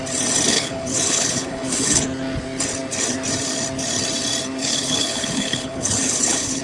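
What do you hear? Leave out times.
Wood lathe motor running with a steady hum while a hand-held turning tool cuts the spinning laminated wood cylinder: a rough scraping hiss that comes and goes as the tool is pushed in and eased off.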